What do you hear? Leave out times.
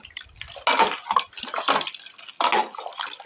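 Steel ladle stirring ice cubes and milk in a stainless steel bowl: sloshing liquid with irregular clinks of ice and metal against the bowl, in about five short bursts with brief pauses between.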